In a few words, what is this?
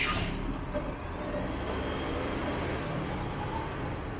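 heavy vehicle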